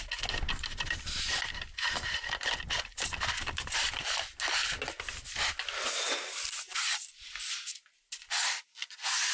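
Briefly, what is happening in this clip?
Handling noise of a Neewer NW-088 boom pole's aluminium tube sections and plastic knuckle and compression ring: irregular clicks, scrapes and rattles as the pieces are turned and pushed together.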